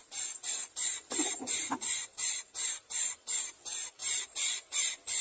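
Greater coucal nestlings begging at the nest with short rhythmic hisses, about three a second, as the adult feeds them.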